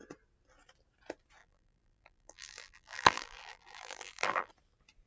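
Page of a large paperback picture book being turned: a paper rustle lasting about two seconds, with a sharp snap of the page about two and a half seconds in, after a few faint taps of the book being handled.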